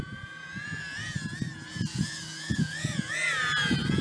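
GEPRC HX2 110 mm brushless micro quadcopter's motors and props whining in flight, the pitch wavering up and down with throttle changes and climbing briefly near the end.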